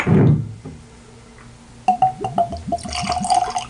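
Whisky poured from a glass bottle into a tasting glass, glugging irregularly through the bottle neck from about two seconds in. A brief rushing sound comes just after the start.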